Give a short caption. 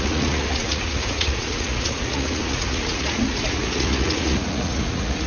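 Heavy rain pouring down steadily in a storm.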